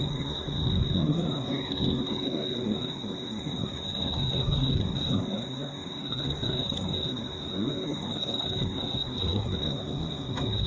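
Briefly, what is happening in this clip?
Crickets chirring steadily in a high-pitched drone, over a low, uneven rumble from a distant diesel freight train drawing closer.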